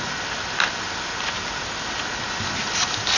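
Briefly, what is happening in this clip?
Handling noise.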